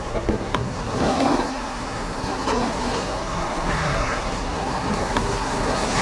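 Hurricane wind and driving rain buffeting a vehicle, heard from inside it: a continuous rush of noise that swells in gusts a couple of times.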